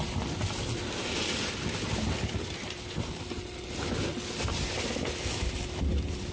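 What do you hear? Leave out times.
Irregular rustling and knocking of items and bags being handled and moved about.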